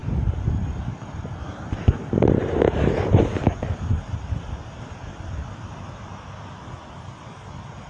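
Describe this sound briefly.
Wind gusting across the camera's microphone: low rumbling buffets that swell and fade.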